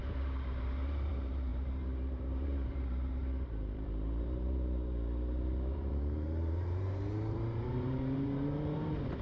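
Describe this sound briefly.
2005 Suzuki GSX-R600's inline-four engine.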